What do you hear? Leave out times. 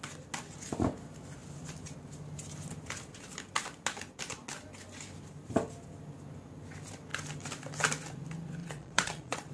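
A deck of tarot cards being shuffled by hand: a long run of irregular short clicks and slaps of card against card.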